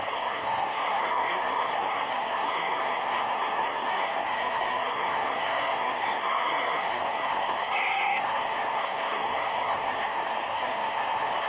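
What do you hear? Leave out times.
Steady, even hiss-like noise on an old newsreel soundtrack.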